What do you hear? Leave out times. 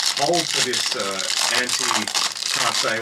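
Clear plastic wrapper of a trading-card pack crinkling and tearing as it is peeled open by hand, quietly.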